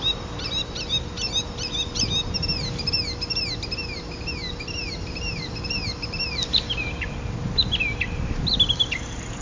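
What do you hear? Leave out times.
Small songbirds singing: a string of short rising chirps.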